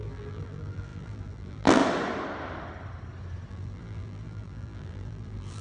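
A heavy gym weight dropped on the floor about one and a half seconds in: one loud slam that rings and echoes for about a second.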